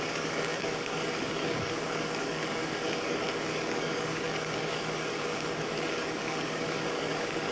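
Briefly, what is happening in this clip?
Oxyhydrogen (HHO) torch flame hissing steadily while held on rock and glass to melt them, with a steady low hum underneath.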